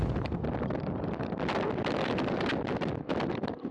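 Wind rushing over a bike-mounted action camera's microphone at race speed. Through the second half come a growing run of sharp clattering knocks, the sound of a crash as bikes and riders go down on the road.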